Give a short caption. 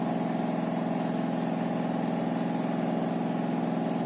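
Homemade table circular saw driven by a diesel engine, running with a steady hum.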